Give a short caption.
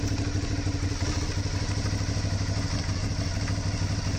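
2013 Aprilia Shiver 750's V-twin engine idling steadily.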